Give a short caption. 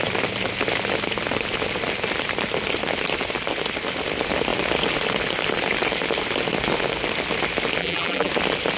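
Steady rain falling on a surface, an even hiss with individual drops ticking through it.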